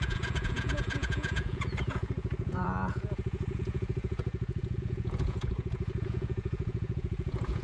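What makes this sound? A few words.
motorcycle starter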